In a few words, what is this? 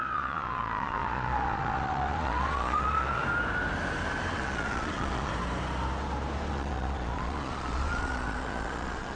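police siren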